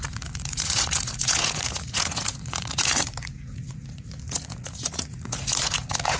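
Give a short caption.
Foil wrapper of a Topps Chrome baseball card pack being torn open and crinkled by hand.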